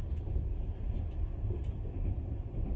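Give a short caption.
Steady low rumble of a moving passenger train heard from inside the carriage, with a few faint clicks scattered through it.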